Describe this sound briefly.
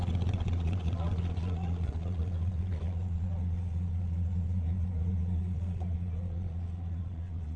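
Cars driving slowly past with low engine rumble and people talking in the background.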